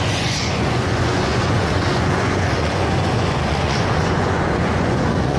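Air tanker's engines running on the airfield runway: a steady, loud engine noise with no breaks.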